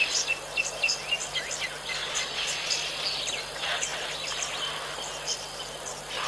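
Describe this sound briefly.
Frogs croaking at intervals at a waterhole, with quick high chirping over them.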